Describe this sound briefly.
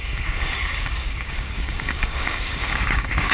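Skis sliding and scraping over packed snow, with a low rumble of wind on the microphone and scattered clicks.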